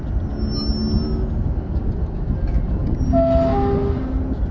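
Diesel crane engine running with a steady low rumble while it lifts a steel railway wheelset. Twice, about a second in and more strongly past three seconds, short metallic ringing tones stand out.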